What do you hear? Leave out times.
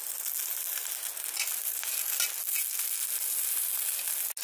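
A salmon fillet sizzling steadily in a hot frying pan, with scattered pops and sharp clicks as the spatula works the fish in the pan.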